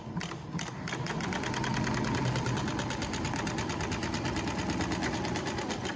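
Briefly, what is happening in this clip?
Yamata FY-335A walking-foot cylinder-bed industrial sewing machine stitching around the brim of a hat, a fast even run of needle strokes.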